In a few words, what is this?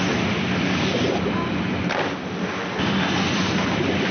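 pool water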